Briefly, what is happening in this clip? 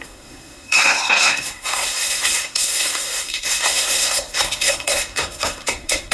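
A utensil stirring crushed digestive biscuits and butter together in a bowl: quick scraping strokes around the bowl, in two long runs with a pause between.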